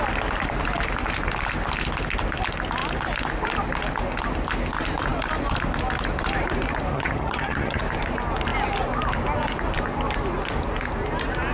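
Audience clapping in time, a steady beat of about three claps a second, thinning out near the end.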